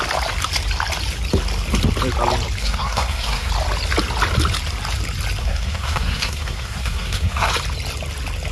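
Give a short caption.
Wet mud and muddy water squelching and sloshing as people wade and pack straw around a tractor wheel stuck in the mud, in scattered small splashes over a steady low rumble.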